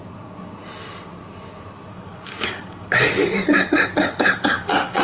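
A man laughing: a run of short ha-ha bursts, about three or four a second, starting a little past halfway. Before it, only faint room sound.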